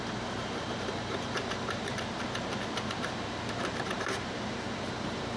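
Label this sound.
scraping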